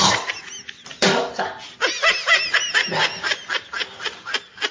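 Laughter in a string of quick bursts, high-pitched in the middle stretch.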